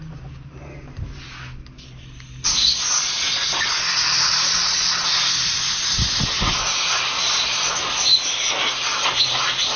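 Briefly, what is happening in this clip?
Compressed-air blow gun blowing off a cleaned single-cylinder Briggs & Stratton overhead-valve cylinder head.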